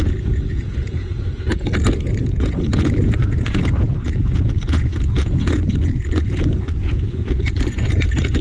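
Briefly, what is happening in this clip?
Mountain bike descending a rocky trail: steady low wind rumble on the handlebar-mounted microphone, with frequent clattering and rattling as the tyres drop over rock slabs and the bike shakes.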